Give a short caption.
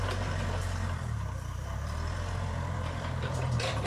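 Case 580 Super K backhoe loader's diesel engine running under changing load, its note stepping up and down, with scattered sharp cracks and rattles as the front bucket pushes through brush and scrub.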